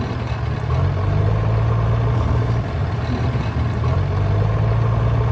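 Diesel tractor engine running steadily with a low, even chug.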